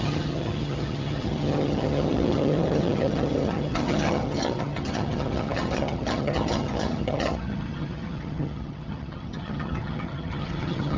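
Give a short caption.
1965 International pickup's carbureted engine running as the truck drives off, heard from the bed.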